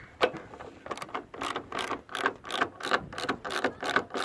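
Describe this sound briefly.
Hand socket ratchet clicking as the handle is worked back and forth to tighten a bolt.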